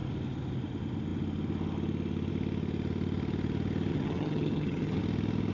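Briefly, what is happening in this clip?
Harley-Davidson XL1200N Sportster's 1200 cc air-cooled V-twin running steadily at cruising speed, heard from the rider's seat.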